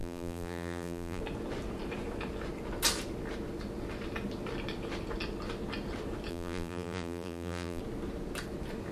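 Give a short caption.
Close-up eating sounds: bites into an egg roll and chewing, in scattered short crunches and clicks over a steady low hum.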